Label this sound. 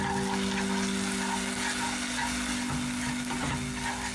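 frying eggs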